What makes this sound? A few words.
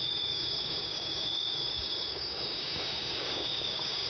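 insect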